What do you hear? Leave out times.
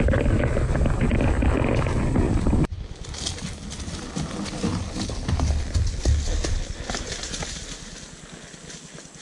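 A mule walking under a rider, its hooves on a trail.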